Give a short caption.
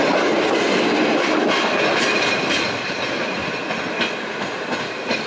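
A long rake of unpowered passenger coaches rolling past close by, the steel wheels clattering over rail joints in a dense run of knocks.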